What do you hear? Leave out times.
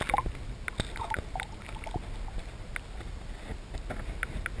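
Muffled underwater sound picked up by a submerged camera.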